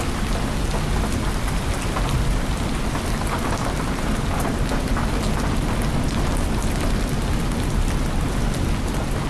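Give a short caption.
Hard, windy rain falling steadily, with many close drops ticking sharply over a dense hiss and a steady low rumble underneath.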